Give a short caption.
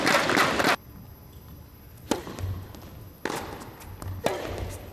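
Tennis rally on an indoor hard court.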